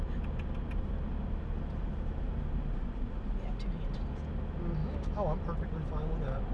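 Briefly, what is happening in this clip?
Car engine and tyre noise heard from inside the cabin as the car climbs a mountain grade.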